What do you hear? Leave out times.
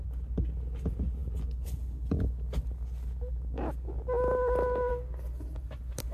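Newborn rough collie puppies squeaking.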